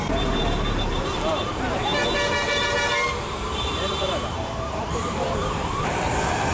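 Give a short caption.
Busy bus station: a crowd chatters over idling bus engines and traffic.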